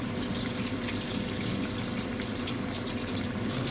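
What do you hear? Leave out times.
Spicy sea eel stir-fry bubbling and simmering in a frying pan over a steady low hum, the sound changing character at a few points.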